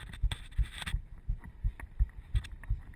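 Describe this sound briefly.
Mountain bike ride on a dirt-and-gravel trail heard through a chest-mounted action camera.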